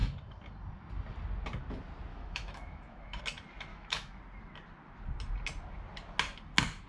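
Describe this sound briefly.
Hammer tapping on a seized gudgeon (wrist) pin in a two-stroke jet ski engine's piston to drive it out.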